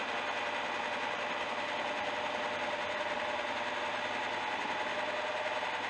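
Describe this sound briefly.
Old milling machine running, its cutter milling a flat surface on a metal barrel clamp: a steady machine hum under a cutting noise.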